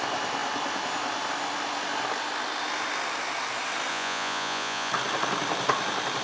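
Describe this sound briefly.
A few sharp plastic clicks as the Ninja Ultima food processor's parts are fitted.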